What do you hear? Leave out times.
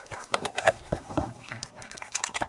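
Cardboard trading card box and its packaging being handled and opened: a run of rustling, crinkling and sharp little taps and scrapes.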